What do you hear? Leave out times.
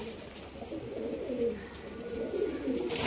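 Domestic pigeons cooing continuously, several voices overlapping.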